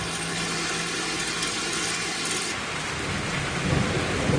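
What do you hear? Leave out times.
Cloudburst: heavy rain pouring down steadily.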